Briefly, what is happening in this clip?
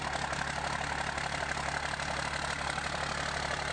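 First-generation Dodge Ram's 12-valve Cummins 5.9 L inline-six diesel idling steadily, cold, just after starting from sitting for several days.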